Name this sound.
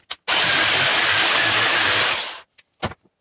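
jigsaw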